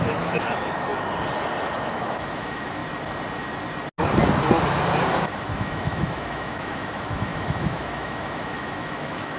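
Outdoor ambience with faint, indistinct voices of a few people talking. About halfway through, the sound drops out for an instant, then a louder rush of noise lasts about a second.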